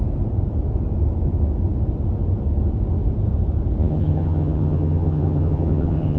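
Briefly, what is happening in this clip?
Car driving, heard from a dashcam inside the cabin.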